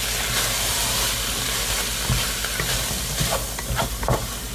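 Chicken, carrots and cauliflower rice sizzling in a hot pan as they are stirred together, with a steady frying hiss. In the second half a utensil knocks against the pan several times, loudest about four seconds in.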